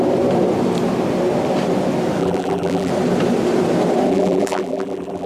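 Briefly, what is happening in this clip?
Black tape being pulled off its roll and wound tightly around a cable end in a steady rasp that slowly grows louder.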